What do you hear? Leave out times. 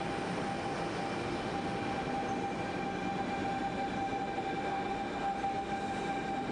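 A train running: a steady rumble and rail noise with a steady whine over it.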